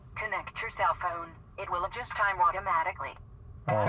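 A 70mai dashcam's built-in English voice prompt speaks through the camera's small speaker in a thin, tinny voice for about three seconds. The message asks for the phone to be connected, because the camera has gone a long time without connecting to its app.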